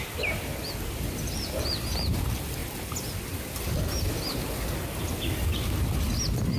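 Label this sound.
bird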